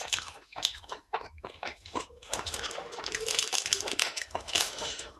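Close-up eating sounds: a crisp fried bhatura bread being torn apart by hand and chewed, with irregular crackles and wet mouth clicks.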